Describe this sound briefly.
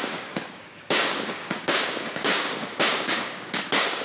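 Aerial fireworks shells bursting overhead in a rapid, near-continuous barrage, loud and close from the fallout zone.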